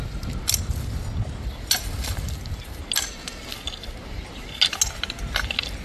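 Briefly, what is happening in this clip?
Metal hoe blades striking and scraping into stony soil.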